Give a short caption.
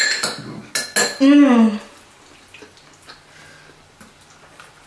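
Scattered clinks, clicks and clatters of lobster and crab shells and utensils against plates while eating seafood, with quiet stretches in between.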